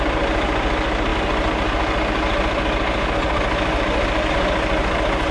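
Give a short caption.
Diesel coach engine idling steadily.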